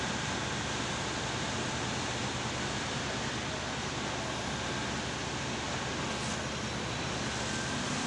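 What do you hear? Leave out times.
Fire engines' and tower ladders' diesel engines running steadily while pumping water to hose lines: a loud, even mechanical drone and rush.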